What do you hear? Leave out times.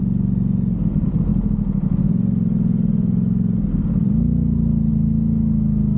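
Aprilia RS660's parallel-twin engine through a low-mounted Mivv Delta Race exhaust, cruising at a steady pitch with small throttle changes.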